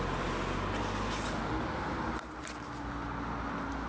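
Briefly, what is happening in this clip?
Street traffic: a car passing.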